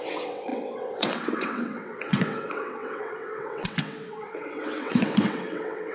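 Scattered clicks of a computer mouse and keyboard, about eight in all, some in quick pairs, over a faint steady hum.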